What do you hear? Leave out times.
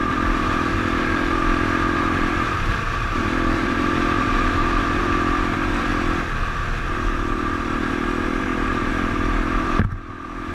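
Honda dirt bike's engine running under throttle while riding.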